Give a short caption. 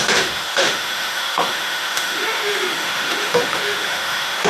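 Chicken legs frying in a pan of sauce and water, a steady sizzle.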